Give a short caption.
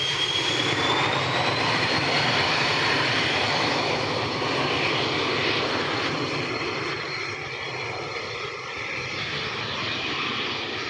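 Twin Williams FJ44 turbofans of a Cessna Citation CJ2+ business jet running on the ground.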